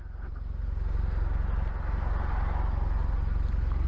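Motorcycle engine running steadily at low speed with a low rumble, and a hiss that swells in the middle.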